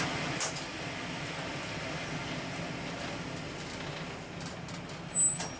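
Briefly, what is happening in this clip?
Taiwan Railways DR2700 diesel multiple unit running along the track, heard from on board: a steady diesel engine drone with wheel and rail noise.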